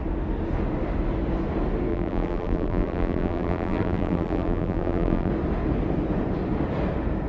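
New York City subway train running, a steady low noise with a few faint clicks.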